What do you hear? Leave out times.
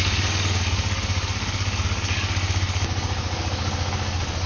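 KTM Duke 390's single-cylinder engine starting from cold after a month standing idle, catching at once and settling into a steady idle.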